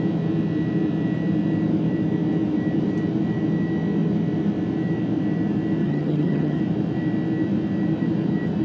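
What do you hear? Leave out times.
Boeing 747-400's General Electric CF6-80C2 turbofan engines running steadily, heard inside the upper-deck cabin as a loud, even rush with a low hum and a thin steady high whine.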